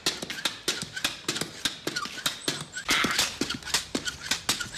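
Rapid, irregular clacking of a plastic hockey stick working a ball over block paving, several sharp taps a second.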